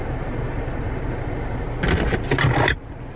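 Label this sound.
car engine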